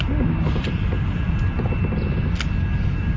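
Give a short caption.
Steady low rumble of wind buffeting the microphone on an open-water kayak, with a few short clicks and knocks from gear being handled.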